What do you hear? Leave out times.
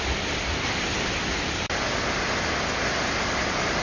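Wallace Falls' water plunging and crashing, a steady, even rush of falling water.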